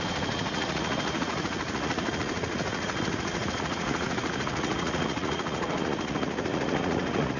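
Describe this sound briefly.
Black Hawk-type helicopter rotor and turbine noise, loud and steady.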